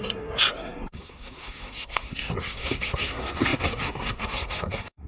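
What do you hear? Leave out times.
Wash mitt scrubbing over the foam-covered plastic body panels of a Can-Am Maverick X3: a wet, scratchy rubbing in quick back-and-forth strokes.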